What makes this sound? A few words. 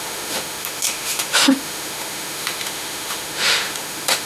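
cat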